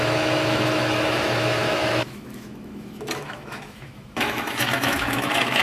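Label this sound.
3D printer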